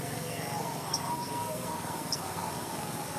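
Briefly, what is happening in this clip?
Outdoor ambience.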